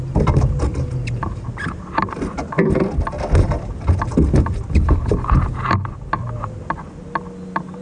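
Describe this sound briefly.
An angler fights a hooked bass from a boat deck.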